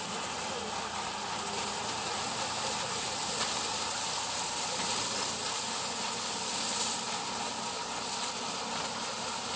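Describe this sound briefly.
New Holland tractor's diesel engine running steadily.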